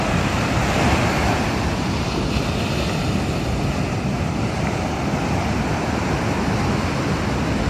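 Ocean surf breaking and washing up the beach in a steady rush, with wind rumbling on the microphone.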